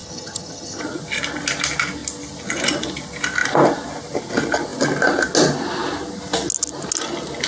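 A twist drill bit in a wooden handle, turned by hand against a diecast car's rivet, making irregular small scraping and crunching clicks as it cuts the metal. Louder knocks come about three and a half and five and a half seconds in, with a quick run of sharp clicks near the end.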